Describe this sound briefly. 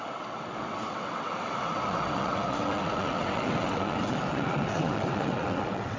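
Trams rolling on street track amid road traffic. First comes an Oslo SL79 tram.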